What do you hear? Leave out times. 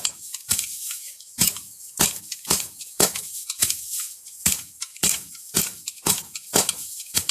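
Sickle blade chopping through dry straw.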